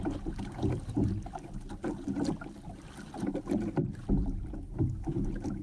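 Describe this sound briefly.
Water slapping and sloshing against the hull and outrigger of a small outrigger canoe, in uneven surges with scattered small knocks.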